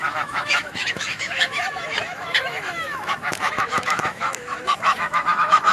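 Greylag geese honking, a run of short calls that comes thicker and louder in the last couple of seconds.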